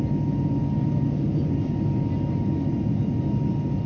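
Steady engine and airflow roar of a passenger jet airliner heard inside the cabin while it climbs out after takeoff, with a thin steady whine above it.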